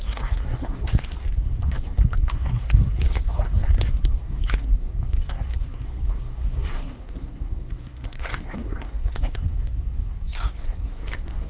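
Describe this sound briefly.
Sea kayak paddle strokes in calm water: irregular dips, splashes and drips from the blades as the kayak moves along, over a low rumble on the microphone.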